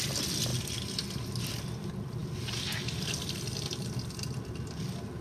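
Water trickling and dripping into a stainless-steel sink as slices of water-soaked bread are squeezed out by hand, coming in several short spurts.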